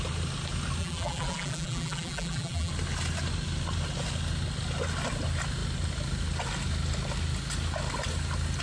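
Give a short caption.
Hoe blades working wet mud and water in a flooded rice paddy, packing up the earthen field edge.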